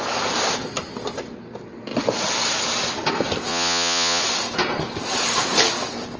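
Rustling, rubbing handling noise in several bursts of about a second each, with a few faint ticks between them.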